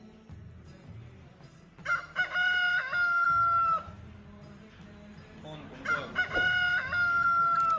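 A rooster crowing twice, about four seconds apart. Each crow is loud, about two seconds long, ends on a long held high note, and the two are nearly identical. It is a mobile phone's rooster-crow ringtone ringing.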